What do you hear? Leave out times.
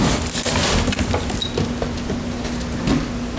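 A cat scrambling against cardboard boxes on a hardwood floor.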